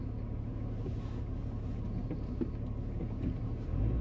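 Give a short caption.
Off-road 4x4 engine running as the vehicle drives a rough track, heard from inside the cab, with occasional short knocks.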